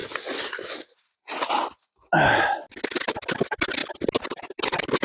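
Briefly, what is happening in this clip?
Shovel digging into deep, crusty snow.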